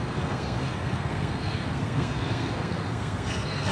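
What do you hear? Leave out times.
Small steam tank locomotive rolling slowly, a steady low rumble with the hiss of its steam.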